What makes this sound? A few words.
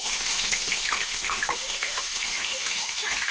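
deep frying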